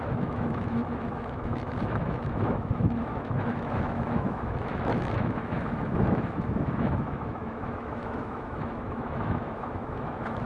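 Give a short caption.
Steady road noise of a bicycle ride on a city street: tyres rolling over asphalt, wind on the bike-mounted microphone and the murmur of traffic.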